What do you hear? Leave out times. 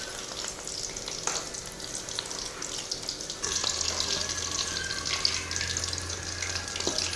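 Chicken pakoras deep-frying in hot oil in a kadai, nearly done: a steady bubbling sizzle and crackle, with a few clinks of a steel slotted spoon against the pan as the pieces are turned and lifted out.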